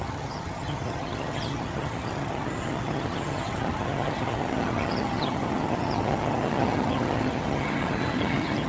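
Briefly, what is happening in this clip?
Distant Norfolk Southern diesel locomotives approaching, a faint low rumble that slowly grows louder, with small birds chirping.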